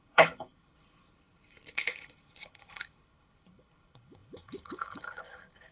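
A clear spirit poured from a glass bottle into a small drinking glass: a few glugs rising in pitch as the glass fills, near the end. Before it, a sharp click about half a second in and some handling of the bottle.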